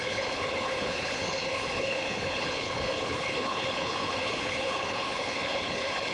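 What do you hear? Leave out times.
Long container freight train rolling past close by at speed, wagon after wagon.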